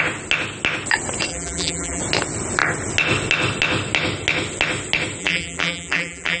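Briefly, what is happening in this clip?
Hammer blows on a wooden block driving a Speedy Sleeve onto a differential pinion flange through its installation tool.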